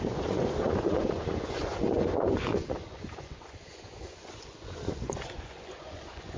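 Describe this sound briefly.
Wind buffeting a phone microphone in uneven gusts.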